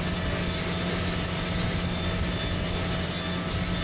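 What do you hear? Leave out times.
High-speed air-turbine dental handpiece running steadily with a high whine, its straight fissure burr grinding into a typodont molar to cut and shape a Class I cavity.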